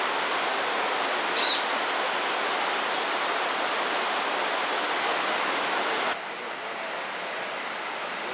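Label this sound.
waterfall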